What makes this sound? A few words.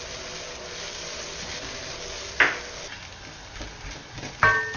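frying pan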